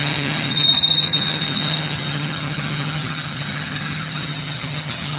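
An engine running steadily nearby with a low, even rumble; a brief high-pitched tone sounds about half a second in.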